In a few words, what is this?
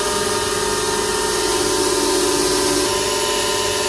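bench grinder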